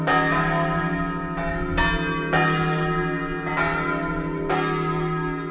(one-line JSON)
{"title": "poffabro - dietro al campanile mezzogiorno", "date": "2010-10-17 12:00:00", "description": "campane di poffabro con la pioggia a ottobre (ROMANSOUND) edirol", "latitude": "46.22", "longitude": "12.71", "altitude": "524", "timezone": "Europe/Rome"}